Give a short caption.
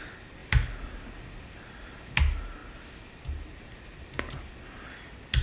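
Keys on a computer keyboard pressed one at a time: a dozen or so separate clicks, each with a soft thud, spaced irregularly.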